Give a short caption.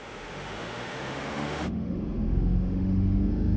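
Mercedes E 220 CDI's four-cylinder diesel engine running and being revved.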